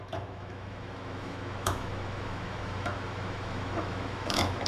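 Scattered metal clicks and taps as a wrench turns the screw of a three-jaw gear puller held in a vise, the sharpest about two seconds in and a quick cluster near the end, over a steady low hum.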